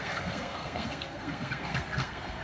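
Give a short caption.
Twin ALCO diesel locomotives running under load as they accelerate away with their train; a rhythmic engine sound that slowly fades as they pull off.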